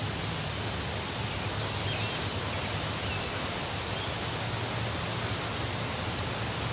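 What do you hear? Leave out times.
Forest stream running over rocks: a steady rush of flowing water, with a few faint high chirps now and then.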